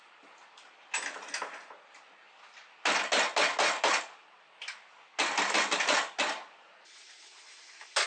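Caps being handled on a hat-shaping machine: a rustle, then two runs of quick sharp clacks and rustles, and a single sharp click near the end. A faint steady hiss sets in for the last couple of seconds.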